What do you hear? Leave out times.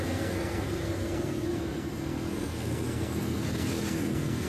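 Briggs & Stratton 43cc two-stroke brushcutter engine running steadily, driving a shaft fitted with new bushings in place of worn ones that made noise in the shaft tube.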